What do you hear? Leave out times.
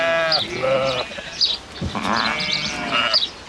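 Sheep and lambs of a flock bleating, several calls one after another, each a short wavering bleat.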